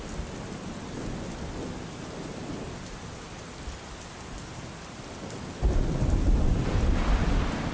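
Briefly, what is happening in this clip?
Steady rain with rolling thunder.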